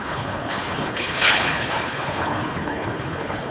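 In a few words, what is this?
gym ambience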